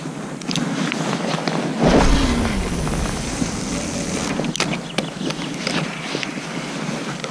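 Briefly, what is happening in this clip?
Rustling and scraping as clothing and fishing gear are handled.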